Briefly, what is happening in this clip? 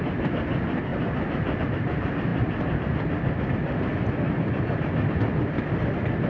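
Steam-hauled train running, with a fast, regular beat of exhaust and wheel noise.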